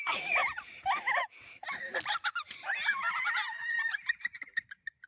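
A chicken squawking, mixed with children's excited high-pitched shrieks and shouts, ending in a run of short quick calls.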